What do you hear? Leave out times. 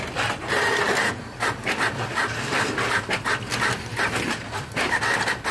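Epson WorkForce WF-5620 inkjet printer printing pages, its print head and paper feed working in a quick run of clicks and strokes.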